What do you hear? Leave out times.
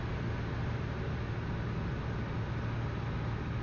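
Ikarus C42 ultralight's Rotax engine and propeller running steadily in cruise, a loud drone with wind noise heard from inside the cockpit.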